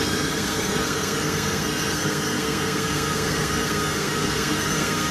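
Lathe turning a metal gear knob under coolant spray: a steady hiss with a machine hum beneath, cutting in abruptly just after the start.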